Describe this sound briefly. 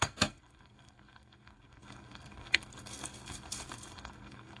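A pot of tteokbokki simmering and bubbling, broken by a few sharp knocks and clinks of utensils.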